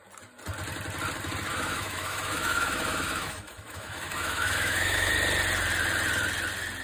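Juki mid-arm quilting machine stitching fast, starting about half a second in. It eases off briefly about halfway through, then speeds up again and fades near the end.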